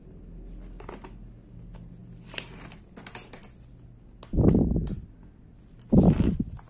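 Pages of a paper instruction booklet being turned by hand: a few short rustling swishes, with two duller bumps of handling around the middle and later on.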